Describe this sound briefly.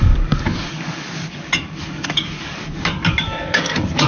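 A steel screwdriver levering at the brake pads in an Audi A3's front brake caliper, making irregular metallic clicks, scrapes and clinks of metal on the caliper and pad backing plates.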